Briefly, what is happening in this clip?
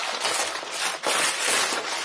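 Plastic packaging crinkling and rustling as a box wrapped in inflatable air-column wrap is pulled out of a torn plastic mailer bag.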